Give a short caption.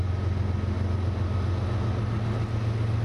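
Norfolk Southern diesel-electric road locomotives approaching and drawing alongside at the head of a tank-car train, their engines giving a loud, steady low drone.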